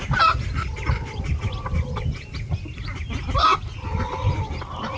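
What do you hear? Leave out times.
Silver Phoenix game cross hen clucking to her brood of young chicks, with the chicks peeping.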